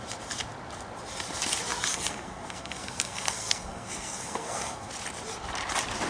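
Plastic sheeting rustling and crinkling as it is handled, in several bursts, with scattered light clicks.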